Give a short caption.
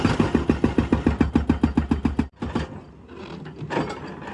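JCB JS215 tracked excavator's diesel engine running steadily.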